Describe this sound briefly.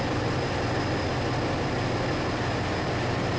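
Ship's engine-room machinery running: a loud, steady low drone with a thin, constant high whine above it.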